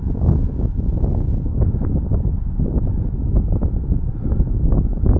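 Wind buffeting the microphone of a camera on a moving bicycle: a steady low rumble with light knocks scattered through it.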